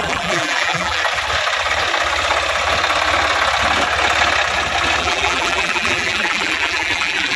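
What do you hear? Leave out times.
Sonalika DI-50 RX tractor's diesel engine running steadily as the tractor works through deep mud.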